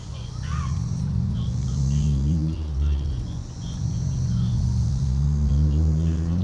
Soundscapes > Urban
AMBPubl-Summer City Park with large fountain and walking path, birdsong distant traffic, Eden Park Wedding Gazebo QCF Cincinnati Ohio Zoom H4n Pro
The Wedding Gazebo in Eden Park, Cincinnati, Ohio. A large fountain and walking trail. Passing traffic, birdsong, wind.
day, fountain, summer, birdsong, park, traffic